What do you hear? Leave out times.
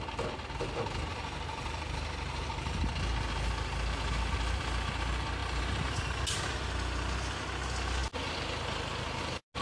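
Mobile crane's engine running with a steady low rumble while a tree's root ball hangs from its hook.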